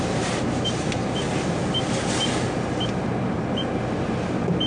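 Steady low rumble of a car idling, heard from inside the cabin. Over it come six short, high-pitched beeps about half a second apart, and one longer beep near the end.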